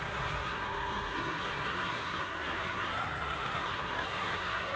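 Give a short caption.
Orion V transit bus's diesel engine running as the bus drives, with whines that rise and fall in pitch over a steady low rumble, heard on board.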